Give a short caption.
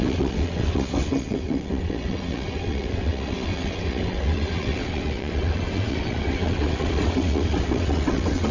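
Freight train of crude-oil tank cars rolling past: a steady, loud rumble of steel wheels on rail with the clickety-clack of wheels over rail joints.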